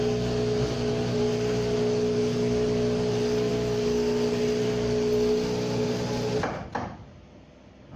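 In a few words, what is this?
shearing handpiece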